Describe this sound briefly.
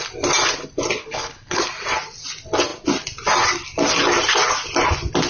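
Metal spoon stirring and scraping against a stainless steel pot, mixing gram flour and rice flour with water into a thick batter.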